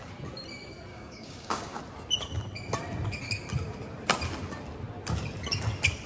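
Badminton rally on a hardwood court: sharp racket strikes on the shuttlecock, denser from about one and a half seconds in, with shoes squeaking on the wooden floor and low footfall thuds.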